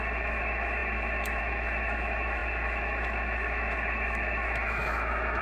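ICOM IC-7300 HF transceiver's speaker hissing with steady band noise and static while receiving lower sideband on the 80-metre band, the hiss cut off above about 3 kHz by the sideband filter, over a steady low hum.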